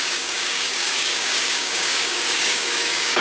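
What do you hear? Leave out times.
Prawns and masala sauce sizzling in a hot frying pan as they are tossed with tongs, a steady hiss.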